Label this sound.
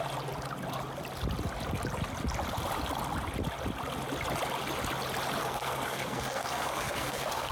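waves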